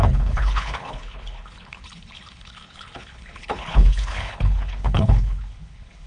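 Water poured from a large plastic jug into a small plastic cup, heard as a few short bursts of splashing mixed with low thumps of handling. A sharp knock comes near the end.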